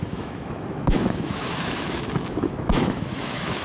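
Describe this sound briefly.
Fireworks display.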